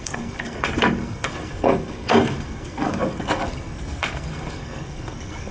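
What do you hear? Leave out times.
Knocks and clicks of hard plastic clock parts being handled and fitted together.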